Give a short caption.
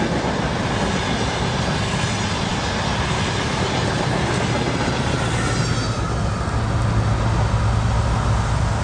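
DR1A diesel multiple unit passing at speed close by: steady diesel engine rumble and wheels running on the rails.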